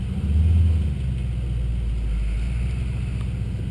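Off-road competition truck's engine running, louder for a moment about half a second in, then settling back to a steady low sound.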